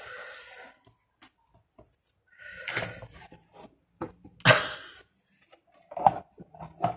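Handling of a papercraft cardboard satchel: paper and card rustling and scraping as it is turned over on the table, a sharp knock about four and a half seconds in as it is set down, then a couple of lighter taps.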